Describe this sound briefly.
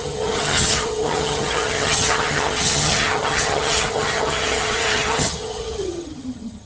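Fast electric hand dryer blowing, a steady motor whine under a rush of air that swells and dips as hands move in the airflow.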